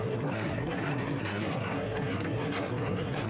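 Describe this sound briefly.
The Sky Car helicopter's engine runs steadily, driving its reciprocating flat-plate propeller through a chain and transmission.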